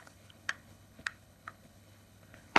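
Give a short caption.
A few light ticks as a block of encaustic wax is touched against the plate of a small painting iron.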